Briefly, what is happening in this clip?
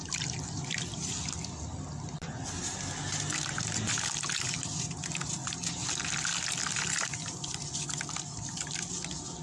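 Hands crumbling soaked sand-and-cement chunks in a basin of water: water sloshing and trickling, with frequent short splashes and gritty crunches as pieces break apart and drop in.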